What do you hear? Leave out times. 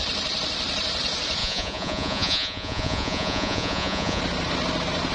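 Engine-driven circular sawmill blade running steadily through an old johar hardwood beam, the engine labouring under the cutting load.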